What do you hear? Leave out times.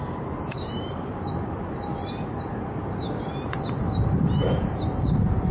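Lesser goldfinch fledglings begging for food.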